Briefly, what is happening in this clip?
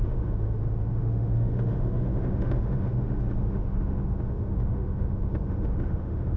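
Steady low rumble of a car driving, engine and tyre noise on a snow-covered road heard from inside the cabin, with a few faint ticks.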